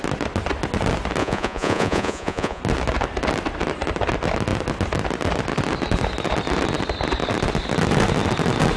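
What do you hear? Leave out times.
A dense, continuous barrage of aerial firework shells bursting one over another in a wide starmine finale.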